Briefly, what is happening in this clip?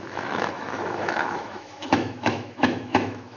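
Hands squeezing and rubbing a filled latex balloon, the rubber squeaking and creaking under the fingers.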